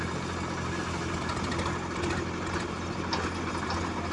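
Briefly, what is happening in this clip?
Diesel engines of a JCB 3DX backhoe loader and a Sonalika tractor running steadily.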